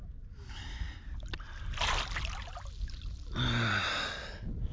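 A man gasping and breathing sharply, three heavy breaths with a short falling groan about three and a half seconds in, as cold seawater trickles into his wetsuit. A steady low rumble runs underneath.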